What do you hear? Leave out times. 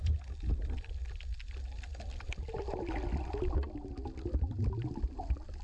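Underwater noise picked up by a submerged camera: a heavy, steady low rumble of water and movement, with wavering bubbly gurgles and scattered sharp clicks and knocks.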